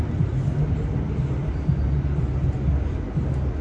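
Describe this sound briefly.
Outdoor street ambience: a steady, fluttering low rumble with a hiss of background noise and no distinct events.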